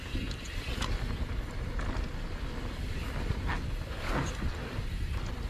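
Wind buffeting a helmet-mounted action-camera microphone as a mountain bike rolls fast down a dirt jump trail, with tyre noise on dirt and scattered clicks and knocks from the bike.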